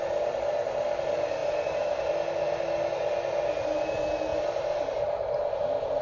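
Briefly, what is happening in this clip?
Huina 1593 RC excavator's electric motors whirring steadily as it digs, with fainter motor whines wavering in pitch as the boom and bucket move.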